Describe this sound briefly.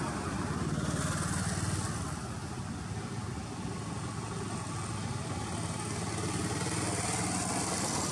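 Road traffic: vehicles passing on the road.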